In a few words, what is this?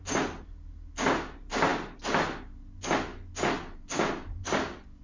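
hammer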